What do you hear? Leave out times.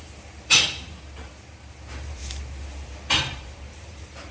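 Pencil drawing on a notebook page: several short scratchy strokes.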